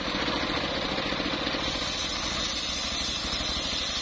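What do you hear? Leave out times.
Homemade engine-driven table circular saw ripping a log lengthwise: the engine runs steadily under load while the big blade cuts through the wood with a continuous high whine.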